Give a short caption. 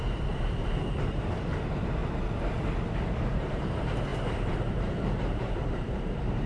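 New York City Subway R160 train accelerating away from an elevated station.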